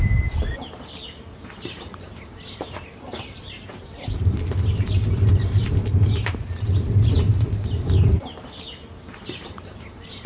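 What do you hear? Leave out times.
Small birds chirping over and over.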